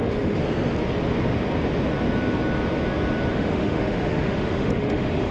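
Rushing water of river rapids: a steady, unbroken rush.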